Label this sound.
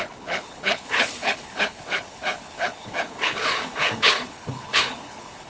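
hoatzin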